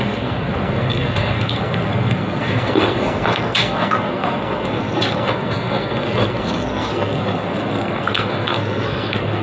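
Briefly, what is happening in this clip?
Eating by hand: soft wet chewing and mouth clicks, and fingers mixing rice and dal on a plate, heard as scattered short clicks and smacks over a steady background hiss.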